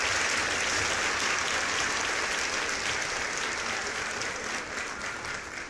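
A crowd applauding: dense clapping from many hands that fades steadily.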